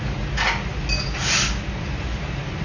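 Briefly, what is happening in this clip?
A few sharp knocks and short hissy bursts of screw-driving work on a wooden ceiling frame with a cordless drill, over a steady low hum.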